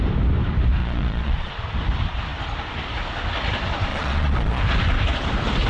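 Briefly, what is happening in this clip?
LNER A4 Pacific steam locomotive Bittern approaching at speed.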